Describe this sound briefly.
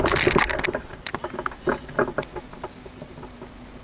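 Close-up handling noise on a body-worn action camera: clothing and tactical gear rubbing and knocking against the camera as it is moved and repositioned. It comes in crackling, scraping bursts.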